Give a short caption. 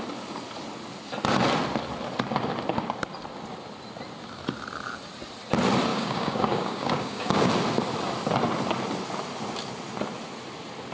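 Firework shells bursting one after another.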